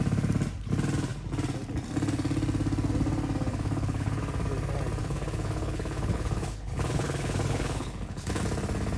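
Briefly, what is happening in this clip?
ATV engines running with a rapid, even pulse.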